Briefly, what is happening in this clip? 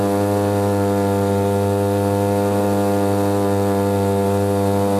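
Small 3 hp boat engine running steadily at cruising speed, one even engine note whose pitch sags slightly through the stretch as the boat slows a little.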